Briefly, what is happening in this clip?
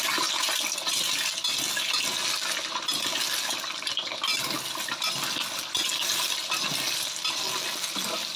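Eggs frying in hot oil in a stainless steel wok, sizzling and crackling, with a metal spatula scraping and clicking against the pan as they are stirred.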